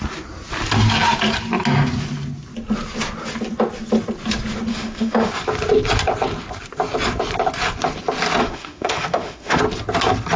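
A hand screwdriver turning a screw into a steel bracket under a dashboard, with irregular clicks, scrapes and rubbing of metal and wiring being handled.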